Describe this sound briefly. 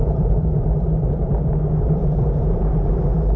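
Steady, heavy wind rush buffeting the microphone at descending speed, a deep, even rumble with no breaks.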